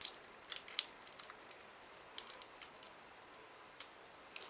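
Small Laffy Taffy candy wrapper crinkling and crackling in the fingers as it is picked at and twisted open, in short irregular crackles with pauses between. The wrapper is really hard to open.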